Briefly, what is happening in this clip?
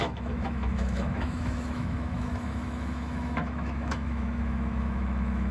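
JCB 3DX backhoe loader's diesel engine running steadily under load as the backhoe digs.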